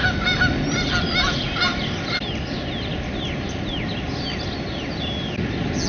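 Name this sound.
goose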